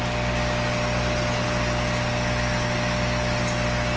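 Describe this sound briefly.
Steady low mechanical hum with a faint regular pulsing in the bass.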